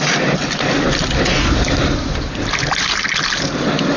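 Wet sand and shallow seawater squelching and sloshing as the tidal flat is worked by hand, with scattered small clicks of shell grit. There is a low rumble through the first half.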